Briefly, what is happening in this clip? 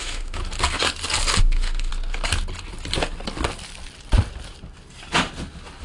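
Cellophane shrink-wrap torn and crumpled off sealed trading-card boxes, with the cardboard boxes opened and the foil-wrapped packs crinkling as they are pulled out and stacked.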